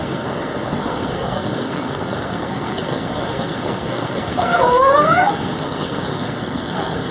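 A cat's short meow, rising in pitch, about four and a half seconds in, against near silence.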